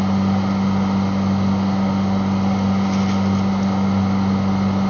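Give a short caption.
Steady low machine hum.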